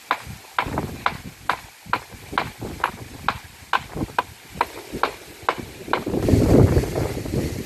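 Hand hammer striking the top of a concrete trellis post, about fourteen sharp, evenly paced blows roughly two a second, stopping about six seconds in. Wind rushing on the microphone follows.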